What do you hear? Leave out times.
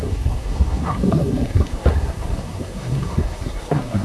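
Small boat drifting in choppy water, waves lapping and slapping against the hull over a low rumble, with irregular knocks and clatter from fishing gear being handled on board. No engine is running.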